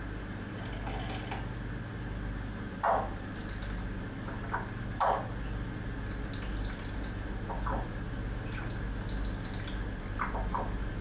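African grey parrot making short, sharp pops and clicks: two loud ones about two and a half and four and a half seconds in, with softer ones scattered between, over a low steady hum.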